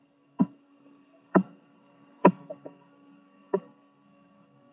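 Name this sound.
computer clicks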